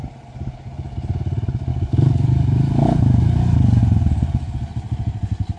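Small motorcycle engine running with a fast, even putter; it grows louder about two seconds in and eases off again near the end.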